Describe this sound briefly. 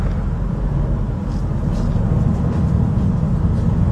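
Passenger ferry's engines running with a steady low rumble, heard from inside the cabin as the boat comes in to the wharf.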